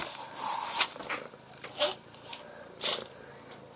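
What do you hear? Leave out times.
Paper and small objects being handled on a desk.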